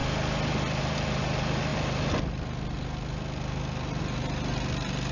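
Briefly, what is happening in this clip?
Simplicity garden tractor engine running steadily at working throttle, powering a front-mounted single-stage snowblower as it clears snow.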